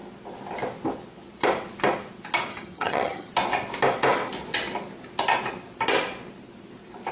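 Small metal parts clinking as screws and the metal base plate of a monitor-arm desk mount are handled: about fifteen short, sharp, irregular clicks, bunched in the middle and thinning out near the end.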